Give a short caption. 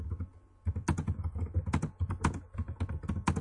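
Typing on a computer keyboard.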